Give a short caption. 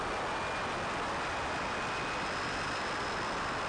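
Supercharged 572 cubic inch quad-cam V8 ski boat engine running hard at speed through open zoomie exhaust pipes, loud and steady.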